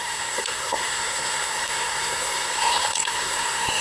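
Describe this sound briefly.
Underwater sound.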